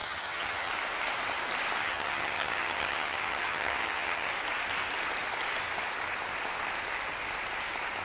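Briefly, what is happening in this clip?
Audience applause, breaking out suddenly and continuing steadily as sustained clapping.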